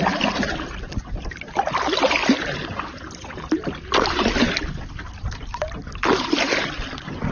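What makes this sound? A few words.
kayak paddle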